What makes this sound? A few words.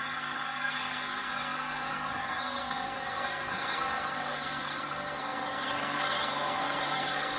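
tractor engine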